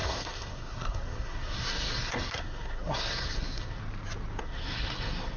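A thump at the very start, then water lapping against a small boat's hull in slow washes, with a few light knocks, over a steady low rumble.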